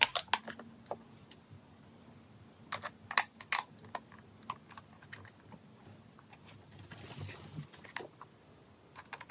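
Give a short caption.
Sparse light clicks and taps of plastic and metal as a thermostat backplate is handled on a wall-mounted switch frame and its screws are driven with a hand screwdriver.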